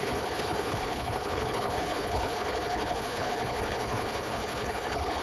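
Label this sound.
serger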